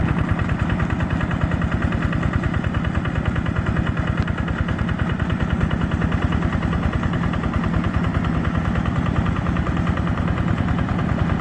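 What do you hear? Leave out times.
Single-cylinder diesel engine of a Quick G1000 two-wheel hand tractor running steadily under load as it plows a flooded rice paddy.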